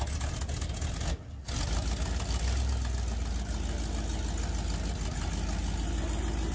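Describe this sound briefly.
Old International Harvester grain truck engine idling steadily just after being started.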